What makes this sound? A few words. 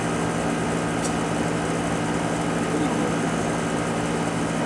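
motor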